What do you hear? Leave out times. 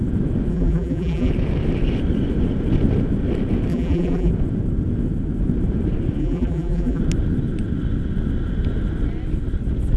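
Wind rushing over an action camera's microphone in flight under a tandem paraglider: a steady, dense low rush.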